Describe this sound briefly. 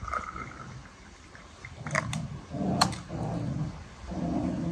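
Several sharp glassy clinks of small tea glasses and saucers, and hot tea poured from a teapot into a glass.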